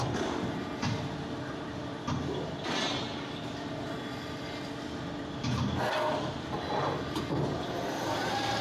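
Goodway GLS-150 CNC lathe running a program: a steady motor and hydraulic hum, with a few louder mechanical surges about two and a half, five and a half and eight and a half seconds in as the tool turret and axes move.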